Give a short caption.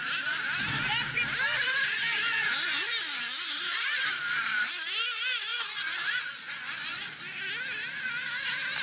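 Several nitro RC buggy engines running at race speed, a high-pitched whine that keeps rising and falling as they rev and back off.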